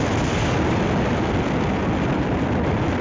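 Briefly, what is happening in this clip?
Loud, steady wind rumble and rush buffeting the microphone.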